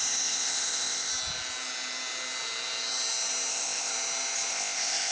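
Dremel rotary tool running at its lowest speed setting, a steady high motor whine, its pink grinding stone grinding the plastic of a lower denture. The grinding grows louder and grittier from about three seconds in as the stone bears on the denture.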